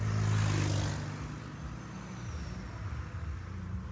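Road traffic heard from a moving car: a steady low engine and road hum, with a rush of tyre and air noise that swells as a car passes close about half a second in, then eases off.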